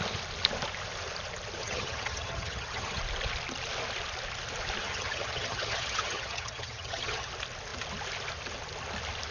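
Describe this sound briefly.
Wind buffeting the microphone, with small waves lapping on a gravel lakeshore: a steady rushing noise with a low rumble.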